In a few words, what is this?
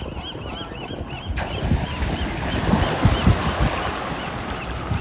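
birds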